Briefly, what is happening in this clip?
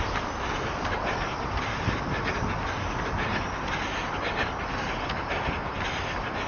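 Wind rushing over the microphone of a camera carried by a running person, a steady rumbling noise with the runner's footfalls ticking through it.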